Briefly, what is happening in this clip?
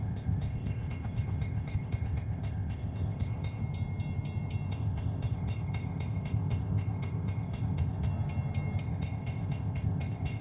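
Western-Cullen-Hayes mechanical crossing bell ringing with rapid strokes over the low rumble of diesel locomotives passing through the crossing.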